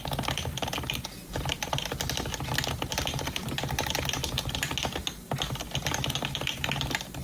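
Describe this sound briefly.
Fast continuous typing on an HHKB Professional 2 electrocapacitive (Topre) keyboard whose switches have been lubricated with Krytox 105 oil.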